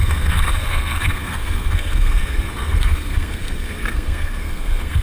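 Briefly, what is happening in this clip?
Mountain bike riding over a dirt forest trail, heard through a bike-mounted camera: a steady low rumble of wind and trail vibration, with three sharp knocks as the bike rattles over bumps.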